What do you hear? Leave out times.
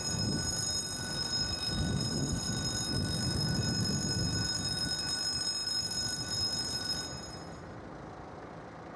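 Level-crossing warning bell ringing as a steady, continuous high tone over a fluctuating low rumble.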